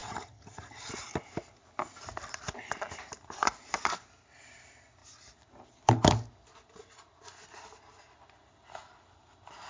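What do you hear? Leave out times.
Handling noise of a cardboard box being turned over and fiddled with close to the microphone: rustling and scraping, broken by irregular sharp taps and a few louder knocks.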